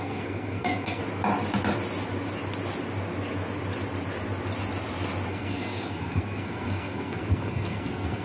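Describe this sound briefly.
Kitchenware clatter while straining mango puree.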